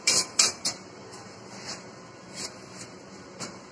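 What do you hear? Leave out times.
A trowel scraping and knocking in a plastic bucket of tile adhesive, heard as irregular sharp clicks and scrapes.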